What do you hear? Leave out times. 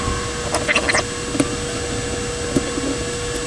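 Screwdriver driving screws into an airsoft AEG's gearbox shell: short scraping, rasping bursts of metal on metal, a few at a time with gaps between, over a steady faint hum.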